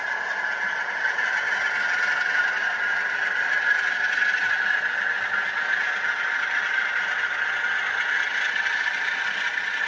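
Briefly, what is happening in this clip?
Bachmann model Class 47 diesel locomotive running slowly along the track, giving a steady squealing whine from its motor and wheels.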